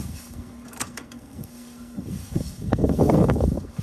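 Wind buffeting a phone's microphone, with a loud rumbling gust near the end, over a faint steady hum. A single sharp click comes about a second in.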